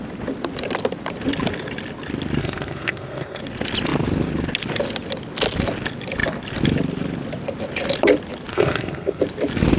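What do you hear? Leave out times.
Irregular small taps, clicks and knocks of blue tits landing on, clinging to and pecking at a plastic tube seed feeder.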